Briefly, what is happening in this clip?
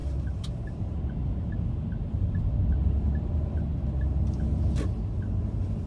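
A car driving.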